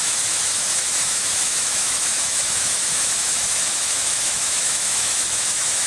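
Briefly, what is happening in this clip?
River water running steadily: an even, unbroken rush of flowing water.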